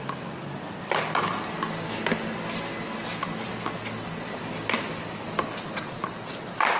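Paddleball rally: sharp cracks of the ball being struck by paddles and smacking off the court wall, at irregular intervals, several coming in quick pairs, loudest about half a second in and near the end.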